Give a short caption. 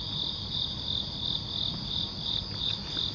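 A steady, high, rapidly pulsing chorus of insects.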